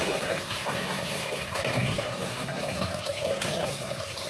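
Kitchen faucet running into a stainless steel sink, the water splashing over a steel pot and a mesh bag being rinsed under it, with a couple of sharp knocks.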